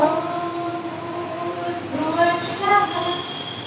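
A woman's voice chanting a prayer in a sung tone, holding long notes with slides in pitch between them.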